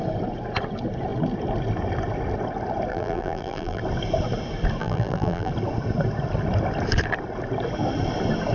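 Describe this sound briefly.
Underwater ambient noise picked up through a dive camera's housing: a steady low rush of water.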